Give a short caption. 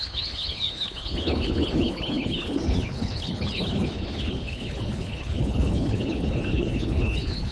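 Birds singing and chirping, many short calls overlapping, over a low rumble.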